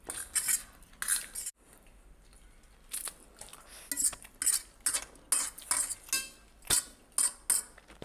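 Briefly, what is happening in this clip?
Metal forks clinking and scraping against stainless-steel plates as noodles are picked up, in many short, irregular taps and scrapes.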